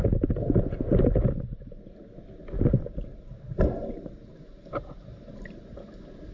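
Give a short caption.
Muffled water noise heard through an underwater camera: gurgling and sloshing that comes in loud stretches, with many small knocks and scrapes.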